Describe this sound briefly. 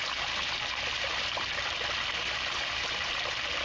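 Water falling in a steady stream from an inlet pipe into an aquaponics fish tank, splashing on the surface as the tank fills near the top.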